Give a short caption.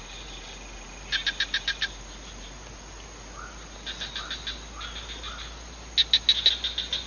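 Swamp insects and frogs calling: a steady high-pitched insect drone.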